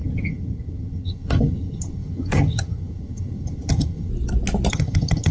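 Computer keyboard and mouse clicks while a spreadsheet formula is edited: a couple of separate clicks, then a quicker run of key taps from about three and a half seconds in, over a faint low hum.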